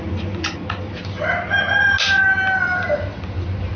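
A rooster crowing once in the background, a single pitched call of about a second and a half that sags a little at its end. Over it come a few light clicks from the plastic body of an angle grinder being handled, the sharpest one in the middle of the crow.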